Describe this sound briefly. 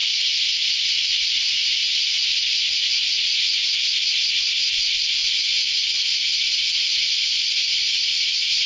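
A dense chorus of many cicadas singing together in the trees: a steady, high-pitched, unbroken buzzing hiss at an even level.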